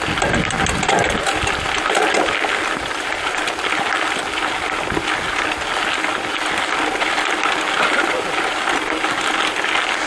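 Mountain bikes climbing a dirt track: tyres crunching over loose gravel, with many scattered clicks and rattles from the bikes.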